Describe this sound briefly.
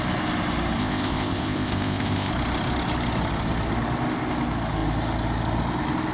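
Schlüter Super 1500 TVL tractor's diesel engine running steadily under load as it pulls a plough through stubble, its note wavering slightly in pitch.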